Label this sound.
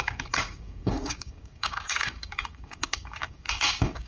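plastic wrap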